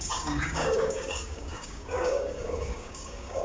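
Pencil scratching on paper as words are written, with two faint, short whines in the background.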